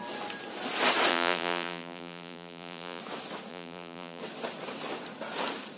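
A woven plastic sack rustling as dry husk litter is shaken out of it onto a floor, with a louder pouring hiss about half a second in and a shorter one near the end.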